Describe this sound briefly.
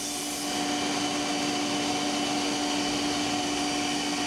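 Two-spindle CNC router running: the spindle motors give a steady whine while the bit cuts slots in a wooden panel.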